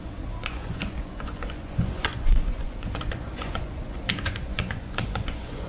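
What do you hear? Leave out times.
Typing on a computer keyboard: scattered, irregular key clicks in short runs.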